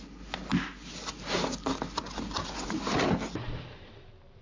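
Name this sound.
handling noise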